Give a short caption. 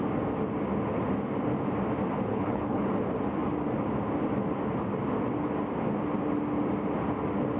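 Running noise heard inside the cabin of an E257 series electric limited express train travelling at speed through a tunnel: a steady, loud rumble with a constant low hum.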